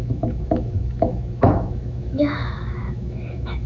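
A child chewing food in a soft rhythm of about three bites a second, broken about one and a half seconds in by a single sharp knock, the loudest sound; soft whispered, breathy speech sounds follow.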